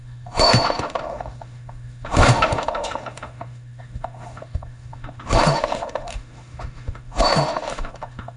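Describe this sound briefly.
Enjomor 6cc single-cylinder hit-and-miss model engine firing as its flywheel is flipped by hand.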